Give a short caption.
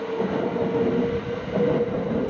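Kintetsu limited express electric train passing.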